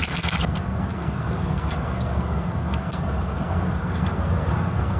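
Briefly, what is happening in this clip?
Chicken pieces frying in oil in a nonstick pan: a steady sizzle full of crackles, with clicks and scrapes of a spatula lifting pieces onto a plate.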